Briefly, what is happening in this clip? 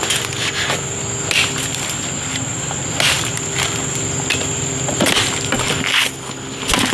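Large knife blade hacking into the base of a bamboo shoot.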